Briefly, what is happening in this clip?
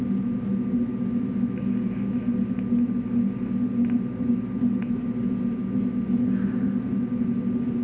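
Film projector running: a steady motor hum with a thin, high whine above it.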